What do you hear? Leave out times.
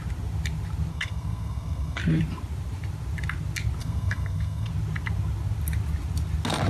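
Scattered small clicks and taps of a 3D-printed plastic part being handled.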